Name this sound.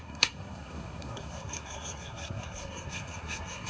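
hatchet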